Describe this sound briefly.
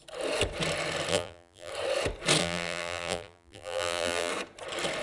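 Rotary telephone dial being turned and released again and again, digit after digit.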